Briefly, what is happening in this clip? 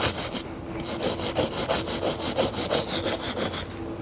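Small wire brush scrubbing corrosion off the metal mounting tabs of an ignition stator coil, to give the coil a clean ground connection. It goes in fast back-and-forth strokes in several bouts with short pauses between them.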